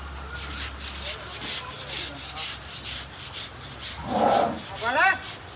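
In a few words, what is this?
scrubbing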